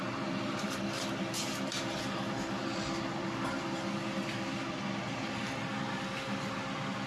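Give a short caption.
Steady hum of a kitchen appliance fan, with food sizzling in a frying pan and a few clicks of a wooden spoon against the pan as shrimp and bell peppers are stirred.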